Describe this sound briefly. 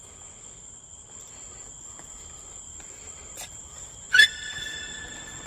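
Steady high-pitched trilling like crickets.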